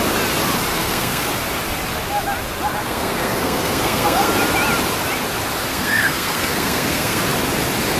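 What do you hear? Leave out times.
Ocean surf breaking and washing up a sandy beach: a steady, even rush of waves.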